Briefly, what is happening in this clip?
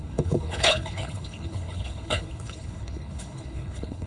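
Water splashing and dribbling, with a few short knocks and clinks.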